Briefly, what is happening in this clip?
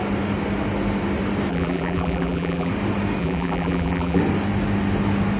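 Steady low mechanical hum of a running machine.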